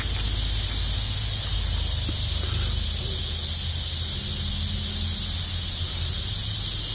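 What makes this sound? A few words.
insects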